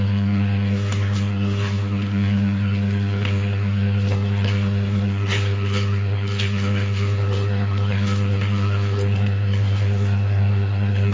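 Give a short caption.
A steady low hum throughout.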